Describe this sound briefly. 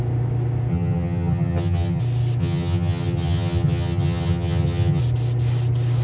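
Airbrush spraying white sealer onto a small diecast truck cab: a steady hiss over a steady low hum.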